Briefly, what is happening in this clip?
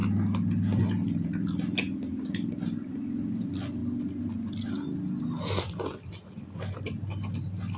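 Chewing and slurping a mouthful of instant noodles and sausage, with small wet clicks, over a low steady hum.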